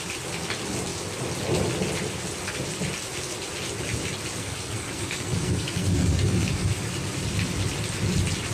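Heavy rain from the tail end of a hurricane, pattering steadily with many drops and water spilling off a roof edge. A low rumble of thunder builds about halfway through and lasts to near the end.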